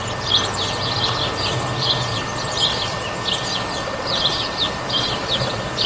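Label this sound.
diesel locomotive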